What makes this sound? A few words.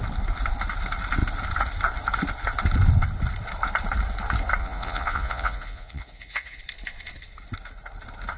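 water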